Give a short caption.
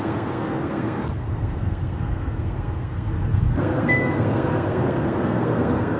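Engine and road noise inside a moving Kia car's cabin, in slow traffic, the rumble changing abruptly several times.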